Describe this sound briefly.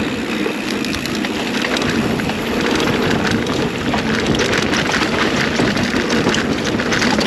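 2021 Scott Spark 970 full-suspension mountain bike rolling down a dirt trail.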